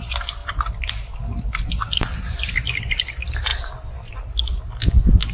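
Thin bamboo sticks being handled and pushed into wet mud: faint squelching with small crackling clicks, over a steady low rumble, getting a little louder near the end.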